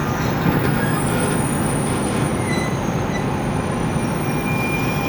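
JR Kyushu 813 series electric train running, heard from inside the car: a steady rumble of wheels and motors, with the thin whine of its Toshiba GTO traction inverter coming in about halfway through.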